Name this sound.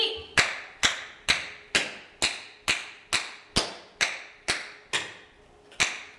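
tap shoes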